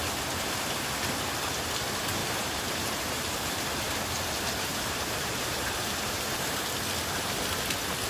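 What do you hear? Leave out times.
Heavy rain, about an inch an hour, falling steadily onto standing and running water over flooded ground: a dense, even hiss of countless drops with no let-up.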